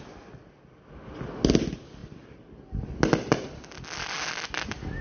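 Aerial fireworks going off: one sharp bang a little over one and a half seconds in, then a quick cluster of bangs about three seconds in, followed by crackling and a few more cracks near the end.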